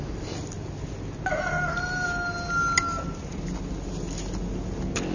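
A single drawn-out animal call lasting about two seconds, pitched and nearly steady, falling slightly at the end. A couple of light metallic clinks from a ladle on a steel wok follow.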